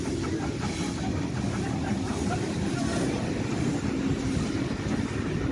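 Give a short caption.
Steam-hauled passenger train heard from an open coach window as it pulls out and rolls through a station: the steady clatter of wheels over rail joints and points.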